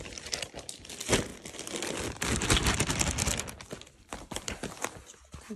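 Plastic zip-top bag crinkling as it is opened and handled, a dense crackle heaviest in the middle, with one sharp crack about one and a half seconds in.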